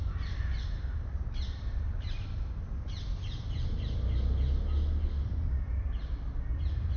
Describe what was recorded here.
Levels are pushed high on this recording, just to hear if something finally comes out of the drone hum. SD-702, DPA 4060, AB position.